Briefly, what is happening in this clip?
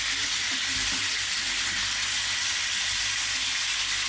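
Whole green bell peppers frying in a very hot frying pan: a steady sizzle as they blister, turned now and then with a spatula.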